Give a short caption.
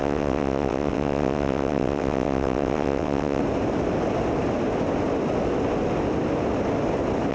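Tecnam P92 light aircraft's engine and propeller droning steadily, a loud even noise with no change in power.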